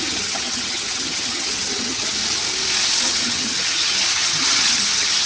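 Freshly added raw chicken pieces sizzling in hot oil in a kadai as they are stirred, a steady frying hiss that grows a little louder about halfway through.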